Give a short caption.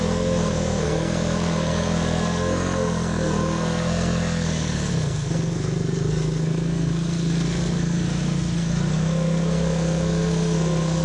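ATV engine held at high revs under heavy load, pushing through a deep mud hole.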